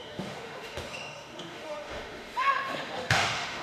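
Handball match play in a sports hall: the ball bouncing on the court floor, brief high squeaks, and players' voices. About three seconds in comes a sudden loud burst of noise that fades away.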